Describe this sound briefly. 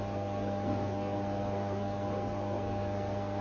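Steady electric hum with a hiss: an aquarium air pump running, feeding a bubbling sponge filter.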